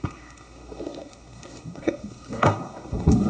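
Close handling noises: a few light taps and rustles, then two heavier thumps, one just past two and a half seconds in and one near four, as a shoe is picked up and handled.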